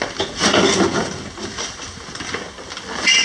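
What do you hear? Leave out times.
Footsteps over rubble and loose boards, with a few sharp knocks and clatters of debris underfoot.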